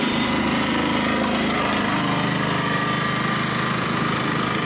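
A small motor running steadily with a humming pitch, strongest in the first couple of seconds and then easing a little, over steady street noise.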